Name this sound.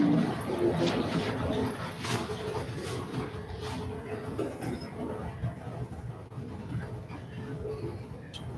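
burst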